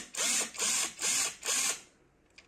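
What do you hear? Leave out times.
Electric drill boring into a white plastic chair leg, its motor running steadily.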